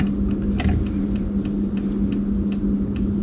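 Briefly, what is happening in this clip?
Scattered light clicks and taps from a roundhead jig mold being shifted under the spout of a Lee Production Pot IV bottom-pour lead pot while molten lead is poured into the cavities, over a steady low hum.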